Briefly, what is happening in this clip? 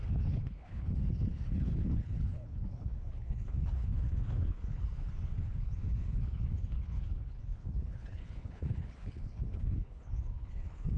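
Electric RC touring cars running laps, their motors giving faint whines that rise and fall with throttle, over a loud, uneven low rumble.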